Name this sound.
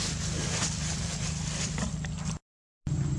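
plastic bag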